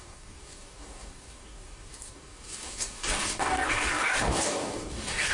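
Rustling and knocking from wheels being handled, with one sharp, loud knock a little before the end.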